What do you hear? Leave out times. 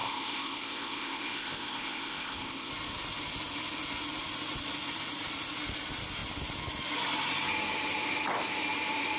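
Band sawmill blade running and cutting lengthwise through a teak log: a steady, loud whir of the blade in the wood.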